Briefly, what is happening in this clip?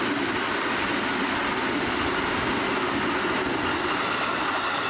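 JR West commuter electric train passing along the track, its wheels running over the rails.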